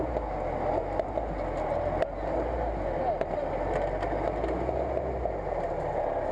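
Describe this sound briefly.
Lada Niva engine running steadily while the car sits stuck in a muddy stream, a low even hum with scattered clicks over it.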